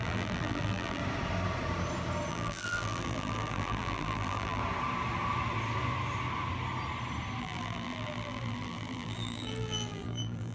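Sydney Trains double-deck electric train running along the platform: a steady rumbling hum of motors and wheels on rail, with a brief sharp hiss about three seconds in and a slowly falling whine later on.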